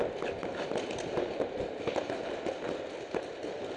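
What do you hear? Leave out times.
Paintball markers firing rapid strings of shots, a near-continuous clatter of pops.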